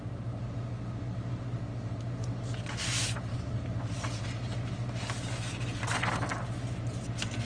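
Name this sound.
paper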